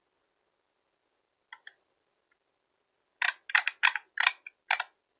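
Computer mouse clicking: two clicks just before one and a half seconds in, then a quick run of about eight sharp clicks, roughly three a second, from about halfway through.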